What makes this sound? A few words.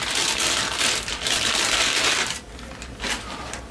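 plastic bag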